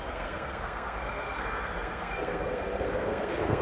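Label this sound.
wind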